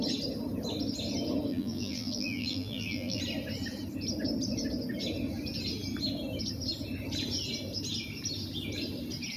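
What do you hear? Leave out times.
Many songbirds chirping and singing at once.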